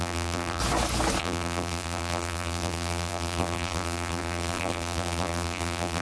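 Battered chicken gizzards deep-frying in hot oil on their second fry: a steady crackling sizzle with many small pops.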